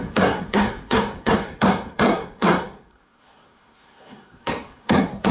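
Hammer driving nails through the wooden top of a birdhouse nesting box into the end grain of the side boards, with about eight steady blows at roughly two and a half a second. The blows stop for about a second and a half, then resume at the same pace near the end.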